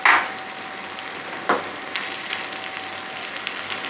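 Omelette eggs sizzling in a frying pan, with a spoon and spatula clacking against the pan. The loudest clack comes just after the start, a second follows about a second and a half later, then a few lighter taps.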